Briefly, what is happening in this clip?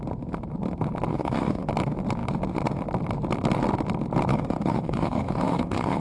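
Steady rushing wind and road noise picked up by a bicycle's handlebar-mounted camera while riding along a wet road.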